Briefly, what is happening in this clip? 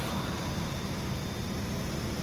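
Car driving at speed on an expressway: a steady low rumble of road and wind noise.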